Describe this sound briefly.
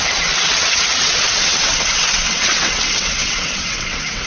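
Steady outdoor hiss with the rustle and crunch of dry leaves and loose stones as a WPL B36 scale RC crawler truck drives over a forest trail and up a rocky slope.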